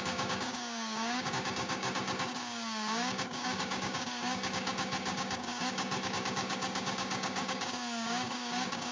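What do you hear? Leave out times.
Acura Integra's four-cylinder engine revved through its exhaust and held at a steady high pitch with a rapid stutter, dipping briefly and coming back up a few times.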